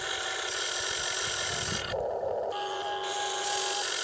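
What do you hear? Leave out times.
Electric motors and plastic gearboxes of a Huina radio-controlled wheel excavator whining and grinding as the boom, arm and bucket move, with brief pauses between movements.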